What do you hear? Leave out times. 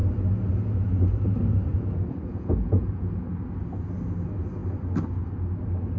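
Inside a moving electric passenger train: a steady low rumble of wheels on the track, with a couple of brief clicks and a faint tone that slowly falls in pitch as the train slows down.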